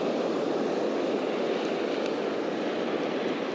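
Steady rushing of surf breaking on the beach, mixed with wind on the microphone.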